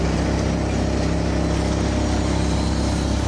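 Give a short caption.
Tractor engine running steadily at a constant speed.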